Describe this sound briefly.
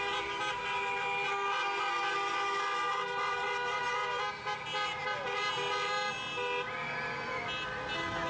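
Many car horns honking at once in celebration, long overlapping blasts of different pitches that run on without a break, over passing traffic.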